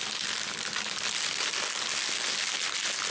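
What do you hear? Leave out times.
Clear plastic wrapping on a cardboard snack box crinkling continuously as fingers squeeze and pull at it.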